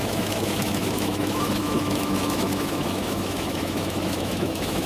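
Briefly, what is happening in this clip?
Car driving on a wet road in rain: a steady engine hum under an even wash of road and rain noise, with fine scattered ticks of spatter.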